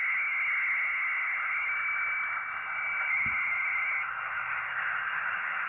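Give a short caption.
Xiegu X6100 HF transceiver's speaker playing steady band static, a narrow hiss.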